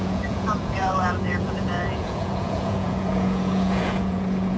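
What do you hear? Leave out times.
Steady engine drone from the personal watercraft that powers a flyboard rider's water jets on the lake, with voices heard over it a few times.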